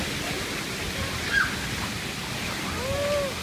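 Steady rushing poolside water noise, with a brief high squeak about one and a half seconds in and a short rising-and-falling voice sound near the end.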